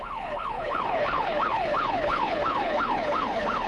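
Emergency vehicle siren in a fast yelp: a repeating sweep, each rising sharply and then falling, about three a second, typical of a fire-rescue ambulance running with lights and siren.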